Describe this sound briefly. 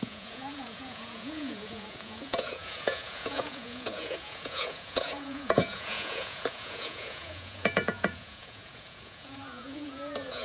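Vegetables frying in a metal wok with a steady sizzle, stirred with a metal spatula.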